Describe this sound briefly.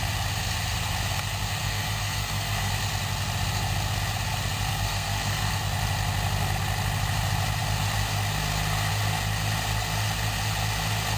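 Diesel engines of two Hattat farm tractors running steadily as they work across a field.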